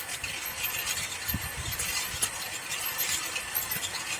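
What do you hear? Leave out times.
Homemade electric Krot cultivator running, its electric motor driving goose-foot rotary tines through unbroken virgin soil, with a faint steady whine and constant clinking and rattling of metal and clods.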